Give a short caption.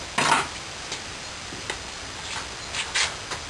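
Metal molding flask and tongs clanking and scraping as a freshly poured, still-hot casting is broken out of its sand mold.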